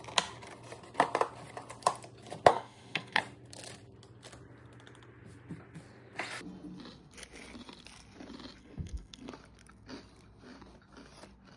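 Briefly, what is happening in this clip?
Takeout food containers being opened and handled: a plastic bowl lid, molded-pulp clamshell boxes and sandwich wrapping paper rustling and crinkling.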